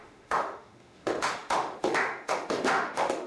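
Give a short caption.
A small group clapping by hand.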